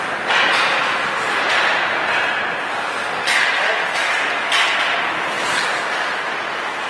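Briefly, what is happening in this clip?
Ice hockey play on a rink.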